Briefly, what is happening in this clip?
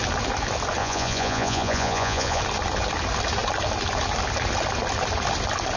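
Steady sound of running, trickling water, even throughout, with a few faint clicks.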